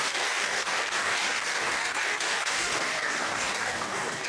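Audience applauding, a steady mass of clapping that eases off slightly near the end.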